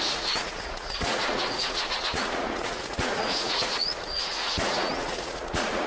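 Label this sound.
fireworks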